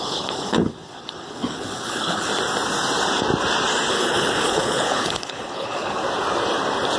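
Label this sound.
car door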